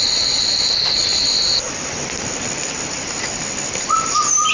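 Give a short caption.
Forest ambience of insects and birds.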